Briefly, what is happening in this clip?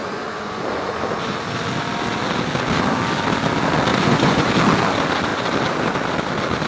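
Sport motorcycle engine running under way, its pitch rising and falling through the gears, under heavy wind noise on the helmet-mounted microphone.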